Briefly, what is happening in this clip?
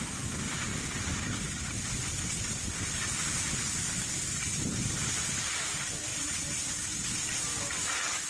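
Wind rushing over the camera microphone, with the steady hiss and scrape of skis sliding on packed snow as the filming skier glides downhill.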